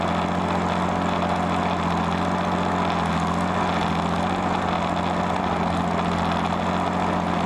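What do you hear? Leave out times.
Allis-Chalmers WD45 tractor's six-cylinder diesel engine running steadily under load while pulling a rollover plow.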